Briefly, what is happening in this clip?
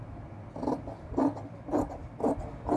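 Large tailor's shears cutting through trouser cloth.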